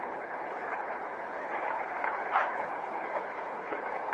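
Shallow beach surf washing in: a steady rush of foaming water.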